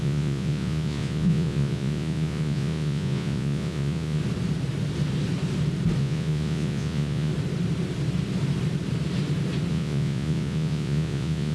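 Steady low room rumble and hum, such as ventilation or equipment noise, with two faint knocks, one about one and a half seconds in and one about five and a half seconds in.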